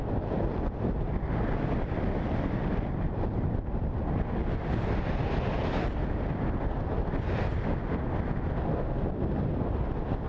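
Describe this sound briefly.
Wind buffeting a GoPro camera's microphone on a downhill ski run, a steady rumble. Skis hissing over the snow, swelling now and then with the turns.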